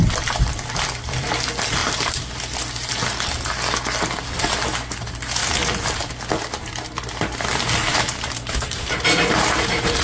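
Black plastic bubble mailer being pulled and torn open by hand: irregular crinkling and crackling of the plastic with scattered sharp clicks.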